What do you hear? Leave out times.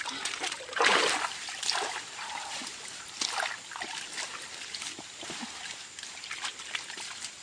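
Hands and a wooden stick scooping and splashing in shallow muddy water and wet mud, with irregular splashes, slops and drips.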